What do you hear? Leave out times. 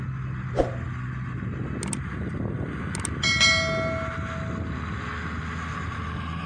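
Claas Talos tractor's diesel engine running steadily under load while it plows a flooded rice paddy.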